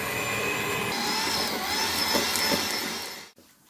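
Electric hand mixer running steadily, its beaters whipping cream cheese with sweetened condensed milk in a bowl; the motor's whine cuts off about three and a half seconds in.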